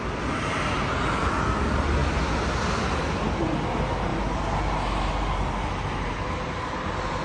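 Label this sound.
background rumble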